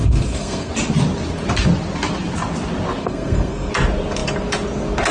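Irregular light clicks and knocks from footsteps and handling, as a person walks up to a door and grips its metal lever handle near the end.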